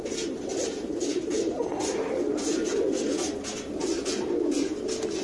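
Domestic pigeons cooing, several overlapping coos at once in a steady murmur.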